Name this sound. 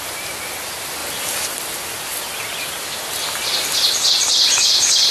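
bird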